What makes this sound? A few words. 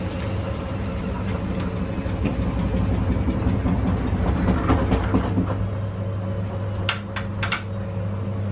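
kitchen sounds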